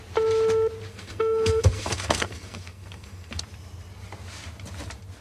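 Telephone busy tone: a single-pitch beep pulsing about half a second on, half a second off, ending about one and a half seconds in, followed by a faint background with small scattered clicks.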